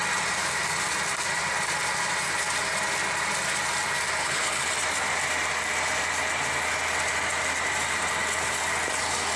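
Steady noise of a pot of water and minced pork at a full rolling boil on a gas stove burner.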